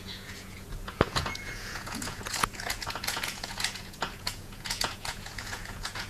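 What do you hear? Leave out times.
Plastic trading-card booster-pack wrapper crinkling and cards clicking as they are handled and laid on a table: a run of small irregular crackles and clicks.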